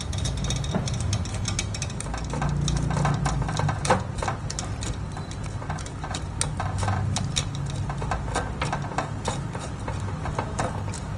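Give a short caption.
A metal spoon stirring and scraping inside a wire-mesh strainer in a steel cooking pot, with frequent irregular clinks of metal on metal.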